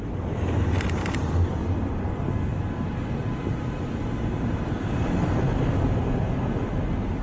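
Steady low rumble of a night city street, like traffic, with a quick run of three or four sharp clicks about a second in.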